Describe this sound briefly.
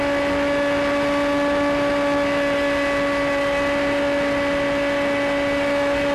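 A radio-controlled model airplane's motor and propeller, heard close up from a camera on board the flying plane.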